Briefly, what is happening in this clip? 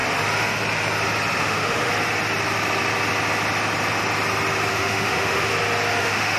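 Engine running steadily with a constant low hum under a haze of machinery noise.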